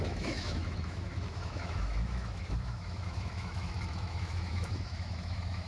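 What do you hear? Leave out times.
Chevrolet K5 Blazer's 6.2-litre V8 diesel engine running steadily, without revving up or down, as the truck crawls over rocks.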